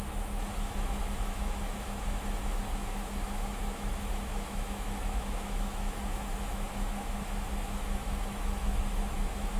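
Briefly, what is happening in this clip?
Cabin noise of a Boeing 717 taxiing onto the runway.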